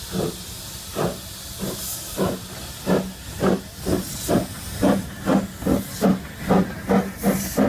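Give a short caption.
Narrow-gauge steam locomotive pulling away: loud, regular exhaust chuffs with steam hiss, the beats quickening as it gathers speed.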